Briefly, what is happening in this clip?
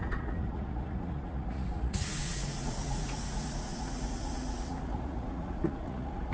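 Scania OmniLink city bus running with a steady low rumble.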